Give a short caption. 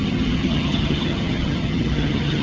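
Vehicle engines running close by, a steady low rumble.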